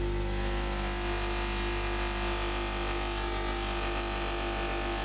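Bench grinder motor running at steady speed with a soft cotton buffing wheel spinning, giving a steady hum, while an SU carburettor dashpot is held against the wheel and buffed with polishing compound.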